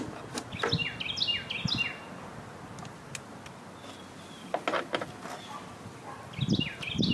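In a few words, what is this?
recoil starter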